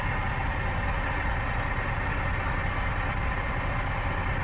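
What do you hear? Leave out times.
Steady hiss of static from a CB radio's speaker with the squelch open, a little faint, unintelligible chatter under it, and the low hum of an idling truck beneath.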